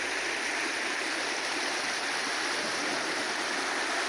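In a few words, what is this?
water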